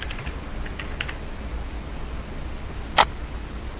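Typing on a computer keyboard as a login password is entered: a few faint keystrokes in the first second or so, then one sharp, much louder click about three seconds in as the login is submitted.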